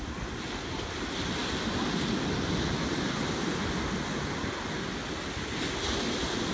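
Surf breaking on a rocky shoreline, with wind buffeting the microphone.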